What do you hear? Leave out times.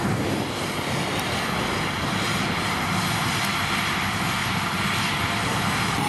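Claas Lexion 670 combine harvester working in spring oats: its engine and threshing machinery running steadily under load.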